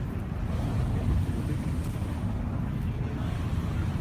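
Steady outdoor ballpark ambience between pitches: a low, even rumble with faint crowd murmur and no distinct strike.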